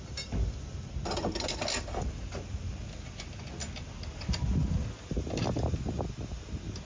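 Light metallic clicks and clinks as a washer and nut are fitted by hand onto a bolt through a steel side-step bracket and hand tools are picked up and set on it, with a brief rustle about a second in.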